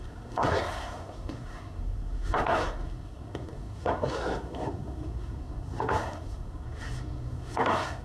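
Kitchen knife cutting cremini mushrooms into quarters on a cutting board: five separate strokes, each a short knock, spaced about one and a half to two seconds apart.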